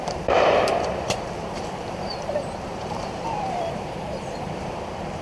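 A single shotgun shot about half a second in, its report dying away in a long echo, followed less than a second later by a much fainter sharp crack.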